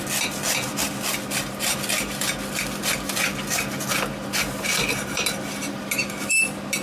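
A kitchen knife sawing through a toasted, grill-pressed sandwich: quick rasping strokes, a few each second, as the blade crunches through the crisp bread and scrapes the ceramic plate. Near the end one louder scrape with a short high ring of metal on the plate.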